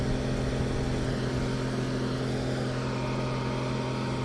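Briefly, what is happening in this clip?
MAIT HR 180 rotary piling rig's diesel engine running steadily with a deep, even hum.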